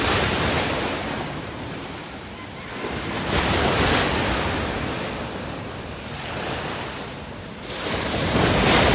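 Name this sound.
boat wake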